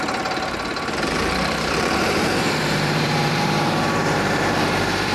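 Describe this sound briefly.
Turbocharged Farmtrac 45 tractor's three-cylinder diesel engine running under load as it pulls a 13-tine cultivator through hard ground.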